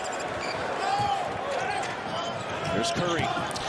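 Basketball game broadcast playing quietly in the background: a ball bouncing on the court over crowd noise, with a faint commentator's voice and short squeaks.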